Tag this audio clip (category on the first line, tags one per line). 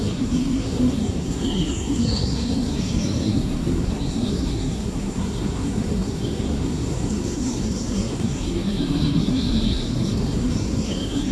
Soundscapes > Nature
phenological-recording
artistic-intervention
weather-data
natural-soundscape
modified-soundscape
nature
raspberry-pi
soundscape
data-to-sound
field-recording
Dendrophone
sound-installation
alice-holt-forest